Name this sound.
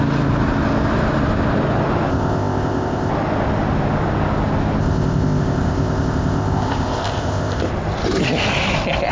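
engine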